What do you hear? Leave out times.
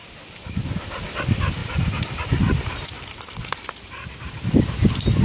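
Two pit bulls and a miniature poodle panting and scuffling as they play, with scattered light clicks and jingles from their collar tags.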